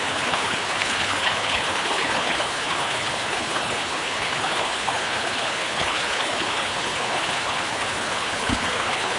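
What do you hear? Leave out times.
Steady rushing of a river flowing near the tree stand.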